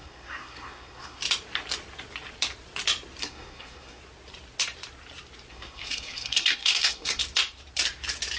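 Sharp clicks and crackling crunches of cooked crab-leg shell being snipped with kitchen scissors and broken apart by hand, thickest and loudest about five and a half to seven and a half seconds in.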